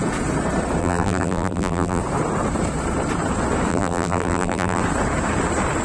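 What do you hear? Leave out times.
Steady wind noise rushing over the helmet microphone of a moving motorcycle, loud enough to bury everything else, with the bike's low running rumble underneath. The noise comes from the headphone mic inside the helmet catching a lot of air.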